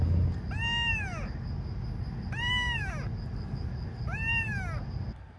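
A tiny kitten meowing three times, about two seconds apart. Each call is a high cry that rises and then falls in pitch.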